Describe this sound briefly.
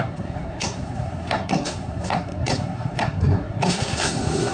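Modified MIG welder.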